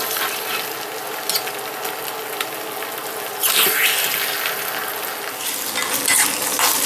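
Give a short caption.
Eggs frying in oil in a stainless steel wok, sizzling.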